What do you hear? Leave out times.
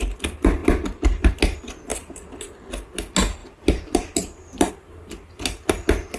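Metal fork beating raw eggs in a stainless steel bowl, clinking quickly and unevenly against the bowl's sides, with a light sloshing of the egg.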